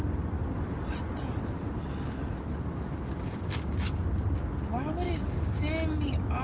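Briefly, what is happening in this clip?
Steady low rumble of road and engine noise inside a moving car's cabin, with a few sharp clicks and rustles from a small plastic package being handled early on.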